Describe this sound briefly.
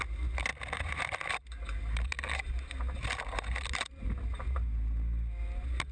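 Jeep Wrangler JK fording a fast, rocky river: a steady low rumble of engine and rushing water.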